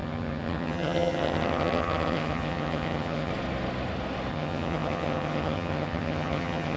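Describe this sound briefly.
2016 Chevrolet Corvette Stingray's 6.2-litre V8 idling and being revved several times, each rev rising and falling in pitch.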